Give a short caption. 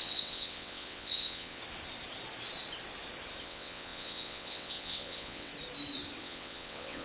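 Small birds chirping repeatedly in short high notes over a faint steady outdoor background.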